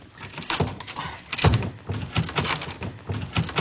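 An apartment door's knob and latches being jiggled and yanked against a lock: a quick run of clicks, rattles and thumps starting about a second in. The door is locked and will not open.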